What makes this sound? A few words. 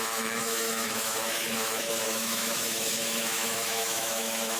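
pressure washer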